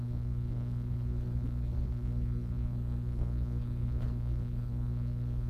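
Steady electrical mains hum, with one faint click about three and a half seconds in.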